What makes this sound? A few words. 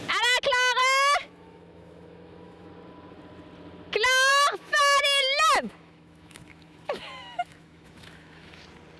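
shouting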